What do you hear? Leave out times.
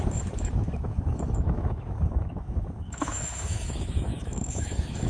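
Wind rumbling and handling noise on a phone microphone.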